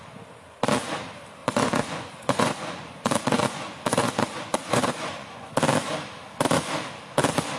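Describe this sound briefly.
Daytime aerial firework shells bursting in the sky.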